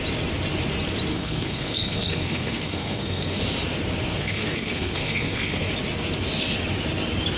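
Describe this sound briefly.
Steady high-pitched insect drone, crickets or cicadas, with many short bird chirps scattered throughout.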